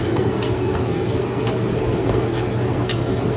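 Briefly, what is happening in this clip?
Low steady hum of room tone with a few faint, light clicks from handling a tape measure against the metal mower deck.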